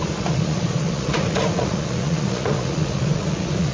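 Wok of kailan, shrimp and chilies simmering in a little water on a stovetop, under a steady low hum from the stove area, with a few light clicks about a second into the stretch and again near three seconds.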